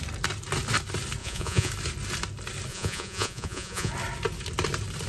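Scissors cutting open a plastic shipping mailer, the plastic crinkling and crackling with many short, irregular snips.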